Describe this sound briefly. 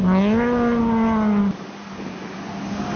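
Volvo 240 rally cars driven hard on gravel.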